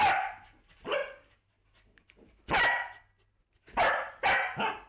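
Pembroke Welsh corgi barking excitedly while chasing a laser dot: about six or seven sharp barks in irregular bunches, the last three in quick succession.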